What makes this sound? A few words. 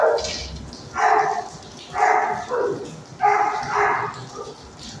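dog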